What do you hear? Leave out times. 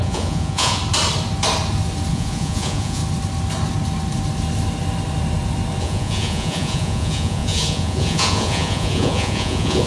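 Kitchen clatter: scattered clinks and knocks of utensils and dishes being handled at a stainless prep counter, over a steady low machine hum.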